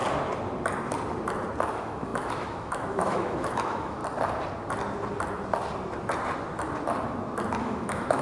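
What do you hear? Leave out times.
Table tennis rallies.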